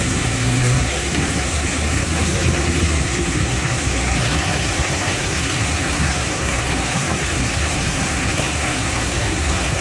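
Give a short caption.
Steady city street noise: road traffic running past, a low rumble that swells and fades as vehicles go by, under a constant hiss.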